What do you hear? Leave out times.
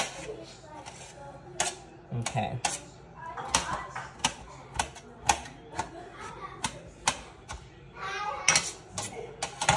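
Knife dicing a dill pickle on a metal tray.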